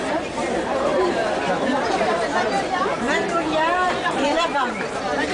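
Speech only: several people chatting, with voices overlapping.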